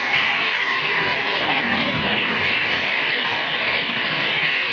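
Indian Railways train running on the track: a loud, steady rush of wheel and carriage noise with a clattering rumble underneath.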